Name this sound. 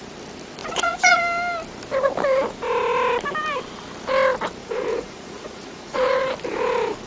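cat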